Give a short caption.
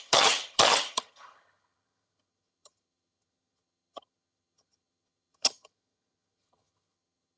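Suppressed .22 pistol shots from a Ruger Mark IV fitted with a Q Cherry Bomb suppressor.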